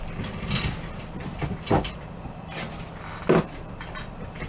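Several short knocks and handling noises on a tabletop as cards and packs are handled and set down, the loudest about three and a half seconds in.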